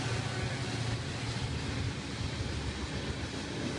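FEC GE ES44C4 diesel-electric locomotives passing close by, a loud steady engine rumble mixed with wheel and rail noise, easing slightly about halfway through.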